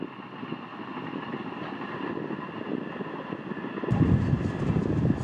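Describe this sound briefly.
A passing train.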